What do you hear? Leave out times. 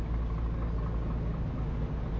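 Steady low engine hum at a constant pitch, with no revving, as of a diesel engine idling.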